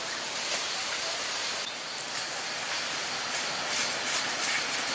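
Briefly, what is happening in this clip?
Outdoor woodland sound.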